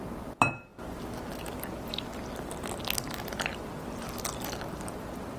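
Milk and yeast mixture poured from a small jug into a glass bowl of dry flour, with irregular soft crackling as the liquid hits and soaks the flour. A short ringing clink comes about half a second in.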